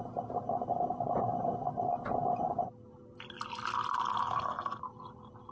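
A glass-topped MokaCrystal stovetop moka pot gurgling and sputtering as it finishes brewing. About three and a half seconds in, coffee is poured from it into a mug.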